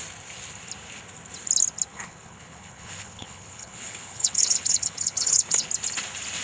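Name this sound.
leaves rustling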